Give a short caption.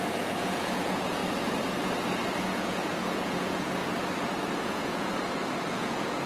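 John Deere 7780i self-propelled forage harvester running steadily: an even, loud machine drone with a faint whine that comes and goes.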